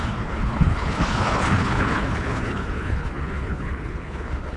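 Car driving along a road: steady road and wind noise, with a short thump about a second in.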